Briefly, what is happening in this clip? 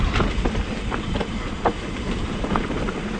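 Mountain bike descending a dirt singletrack, heard from the rider's own camera: an uneven rumble of knobby tyres over dirt and loose stones, with frequent sharp clicks and rattles as the bike jolts over rocks and roots.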